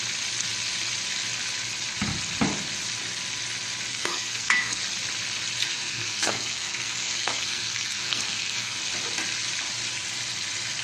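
Sliced sausage and vegetables sizzling in hot oil in an aluminium pot while being stirred, the metal ladle knocking against the pot about half a dozen times.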